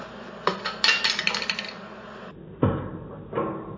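MIG welder crackling as it lays a bead on the steel axle tube of a Dana 60 front axle. About two and a half seconds in it cuts off, and two sharp metallic knocks follow.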